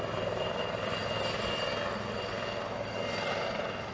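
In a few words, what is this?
helicopter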